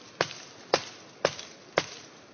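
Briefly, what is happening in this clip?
Ed Martin MK7 bushcraft knife chopping into a standing sapling's trunk.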